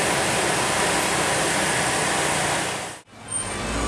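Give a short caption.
Vehicles driving past on a winding road.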